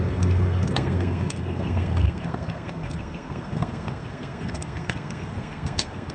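Scattered light clicks and taps of plastic and metal parts as a Yamaha NMAX scooter's throttle grip tube is handled and fitted on the handlebar for its throttle cable. A low steady hum underneath cuts off suddenly about two seconds in.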